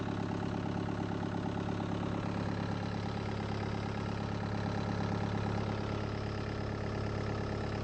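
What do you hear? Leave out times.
Caterpillar 262C skid steer loader's diesel engine running steadily, heard close up in the open engine compartment.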